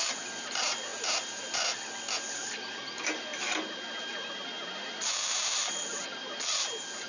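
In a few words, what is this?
ratchet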